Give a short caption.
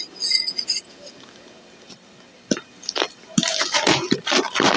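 Pieces of gym chalk crushed and crumbled in the hands, a run of dry, irregular crunches.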